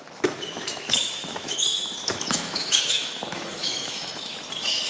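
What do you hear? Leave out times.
Handball players' shoes squeaking on the sports-hall court during a drill, mixed with scattered thuds of the handball bouncing, being passed and caught.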